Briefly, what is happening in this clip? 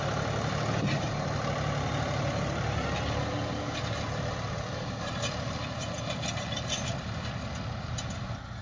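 Sanman 6000 tractor's diesel engine running steadily.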